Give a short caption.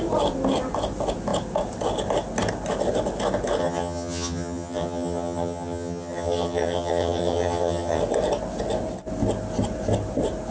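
Stiff brush scrubbing Rolex 3035 movement bridges under white benzene.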